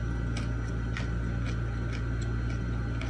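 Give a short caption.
Small clicks and smacks of eating by hand, fingers picking fries off a plate and chewing, scattered over a steady low hum.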